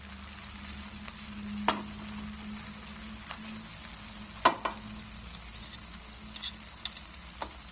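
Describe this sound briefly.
Ground chili paste frying and sizzling in oil in a metal wok while it is stirred with a spatula, with a few sharp clacks of the spatula against the wok.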